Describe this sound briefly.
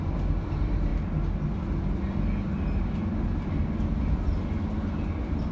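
Interior ride noise of a Scania K280UB bus under way.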